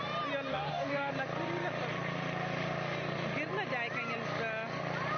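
Many children's voices, shouting and squealing excitedly, over a steady low motor hum. A few high squeals stand out about three and a half to four and a half seconds in.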